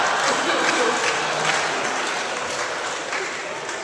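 Audience applause mixed with laughter, loudest at the start and dying away gradually.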